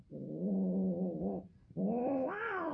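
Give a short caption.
Persian cat yowling during mating: two long, low, drawn-out calls.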